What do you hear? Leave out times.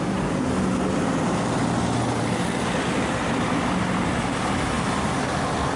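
Road traffic.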